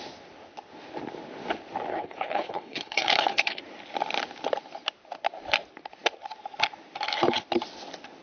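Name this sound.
crackling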